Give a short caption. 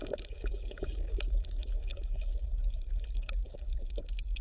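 Water bubbling and gurgling over a steady low rumble, with many small irregular clicks and pops.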